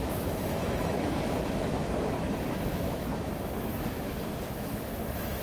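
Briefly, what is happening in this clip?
Freight cars of a CN train rolling past on a curve: a steady rumble of steel wheels on rail.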